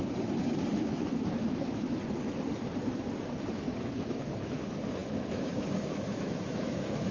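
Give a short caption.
Small waterfall pouring into a rock pool.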